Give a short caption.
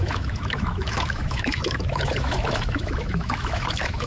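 Lake water lapping and splashing against the plastic hull of a Moken 12.5 sit-on-top kayak in many small, irregular slaps, over a low steady rumble.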